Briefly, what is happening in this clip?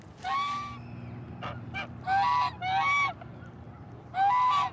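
Domestic geese honking.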